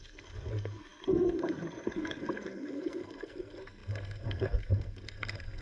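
Underwater water noise heard through a submerged camera: a muffled rumble with bubbling and scattered sharp clicks, growing louder about a second in.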